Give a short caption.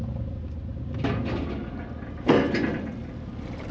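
Mercedes G-Class engine running at crawling speed with a steady low rumble. A few clunks and knocks come as it rolls over the steel ferry ramp onto the car deck.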